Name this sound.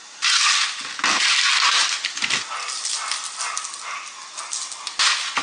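food preparation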